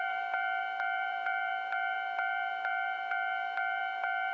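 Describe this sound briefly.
Japanese level-crossing alarm bell ringing over and over without a break.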